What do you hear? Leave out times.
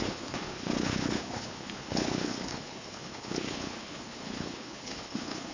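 Young orange long-haired kitten purring softly while being stroked.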